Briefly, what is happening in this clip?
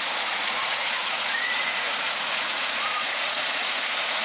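Steady hiss and splash of water from a pond fountain.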